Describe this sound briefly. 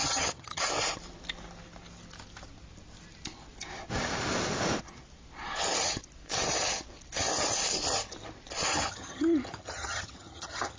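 Cup noodles being slurped from chopsticks in a series of short, loud sucking slurps, about a dozen.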